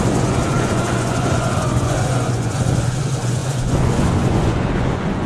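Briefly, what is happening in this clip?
Abstract experimental soundtrack.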